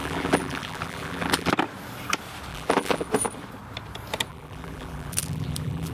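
Scattered light clicks and metallic clinks as a paint-spattered field easel and palette are handled and the palette is set down on the easel's frame.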